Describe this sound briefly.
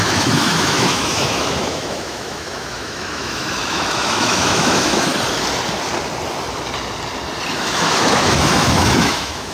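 Small Gulf of Mexico waves lapping and washing up on a sand beach.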